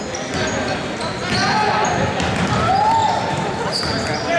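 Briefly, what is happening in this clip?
Basketball game on a hardwood gym floor: a ball bouncing repeatedly, short sneaker squeaks, and shouting from players and spectators, all echoing in a large hall.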